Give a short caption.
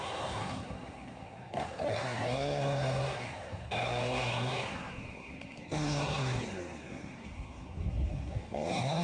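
Chainsaw cutting through fallen tree branches, revved in about five bursts, its pitch rising and falling with each cut.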